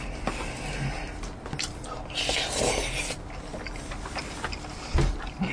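Close-miked chewing of a mouthful of spaghetti, with a few soft clicks and knocks of a wooden spoon against plastic takeout containers; the sharpest knock comes about five seconds in.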